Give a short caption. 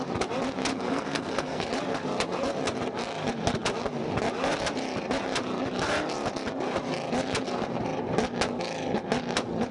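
A C7 Corvette's V8 revving hard and repeatedly in a rev battle, with many sharp pops and cracks throughout, over a crowd.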